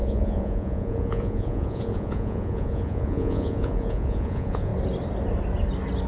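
Low outdoor rumble with scattered faint clicks of rope and saddle gear being handled, and a bird cooing softly in the background in short low notes.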